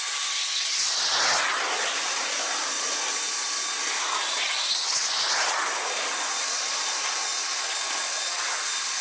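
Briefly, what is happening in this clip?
Steady high whine over a hiss from turbine machinery running at a parked C-5M Super Galaxy.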